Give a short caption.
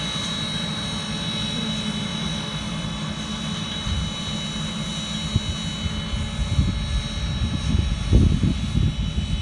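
CLAAS Xerion 4x4 tractor pulling an air drill and air cart through a field, its engine running with a steady drone and a thin high whine over it, loudest as it passes close and fading as it moves away.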